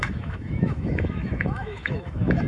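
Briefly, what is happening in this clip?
Ambient sound of a youth baseball game: distant calls and chatter from players and spectators over a low outdoor rumble.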